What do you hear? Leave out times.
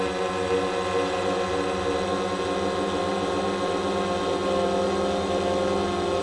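Quadcopter drone's motors and propellers whirring steadily in flight, a dense, even multi-tone hum heard from on board.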